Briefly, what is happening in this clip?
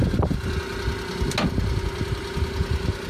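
Suzuki Carry DD51T kei truck's 660 cc three-cylinder engine idling steadily, heard close through the open engine hatch under the cab seat.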